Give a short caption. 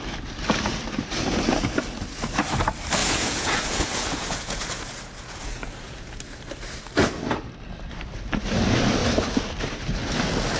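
Plastic garbage bags rustling and crinkling as they are pulled about and rummaged through, with scattered knocks and handling bumps.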